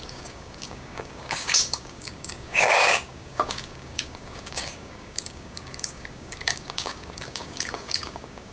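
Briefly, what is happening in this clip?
Close-miked eating of garlic-butter sea snails: soft chewing with scattered small clicks as toothpicks and snail shells are handled over the plate.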